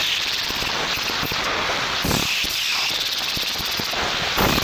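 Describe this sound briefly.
Angle grinder grinding the edge of a forged steel knife blade: a steady hissing rasp, with brief louder scrapes a few times.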